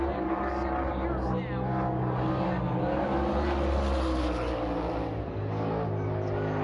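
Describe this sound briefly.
Winged sprint car's V8 engine running hard around the oval on a qualifying lap, its pitch rising and falling with the straights and turns.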